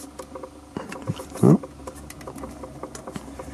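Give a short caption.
Light clicks and taps of a metal Pokémon card tin being handled and turned over in the hands.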